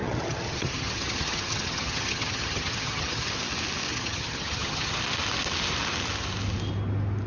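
Pan of minced meat and vegetable stew simmering over an open wood fire: a steady bubbling sizzle with two sharp crackles from the burning wood, one about a second in and one near the end. The sizzle cuts off suddenly shortly before the end.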